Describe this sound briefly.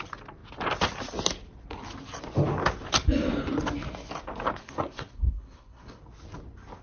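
Book pages being turned and loose paper sheets handled on a desk: irregular rustling and crinkling, with a few soft thuds as paper and book meet the tabletop.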